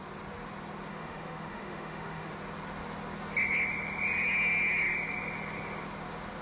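Steady vehicle rumble with a low hum. About three seconds in, a shrill whistle sounds for about two seconds.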